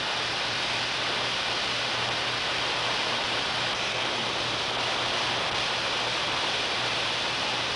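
High-pressure live steam rushing from a leaking street steam pipe: a loud, steady hiss.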